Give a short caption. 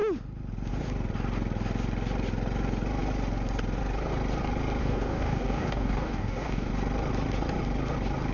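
Motorcycle engine running steadily at low speed on a rough rocky trail.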